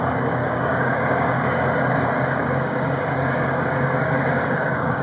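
Steady low drone of boat engines with a wash of noise over it, swelling slightly as it starts.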